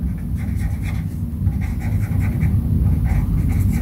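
Pen writing on paper: faint, short scratching strokes as numbers and words are written, over a low steady hum.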